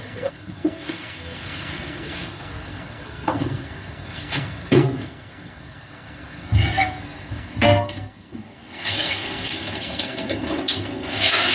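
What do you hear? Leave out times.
Kitchen tap running onto a pan in a stainless steel sink while it is rinsed, in two spells of steady rushing water.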